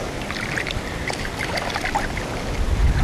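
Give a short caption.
Shallow water sloshing and small splashes as a fish is eased out of a wet weigh sling at the water's edge.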